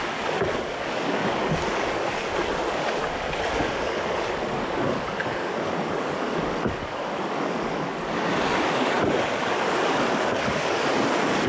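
Rushing whitewater of a river rapid around an open canoe, with wind on the microphone and a few sharp paddle splashes. The rush of water grows louder about eight and a half seconds in.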